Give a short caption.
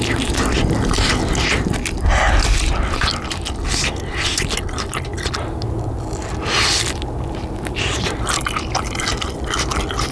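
A person biting and chewing soft, hot fish cake off wooden skewers: irregular wet mouth clicks and chewing over a steady low rumble.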